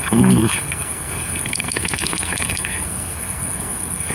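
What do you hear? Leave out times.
Two Glen of Imaal Terriers playing in sandy soil.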